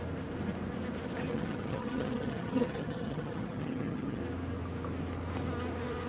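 Honeybees buzzing in a steady, continuous drone, with a short louder sound about two and a half seconds in.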